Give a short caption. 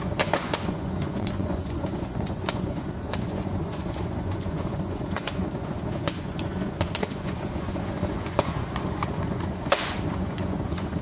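Wood logs burning in a fireplace, crackling with irregular sharp pops over a low steady rumble.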